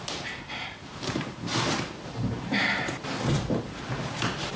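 Irregular rustling, shuffling and soft bumps of a paraplegic person hauling herself by her arms from the floor up onto a sofa, body and clothes shifting against the cushions.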